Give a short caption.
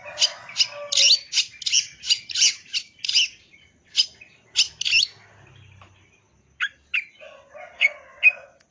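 Long-tailed shrike (cendet) singing: phrases of rapid, harsh, chattering notes, broken by short pauses.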